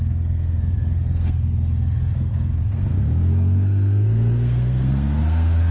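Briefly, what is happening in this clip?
Off-road vehicle engine pulling slowly through mud, revving up and easing off several times, with a steady low drone between the throttle rises.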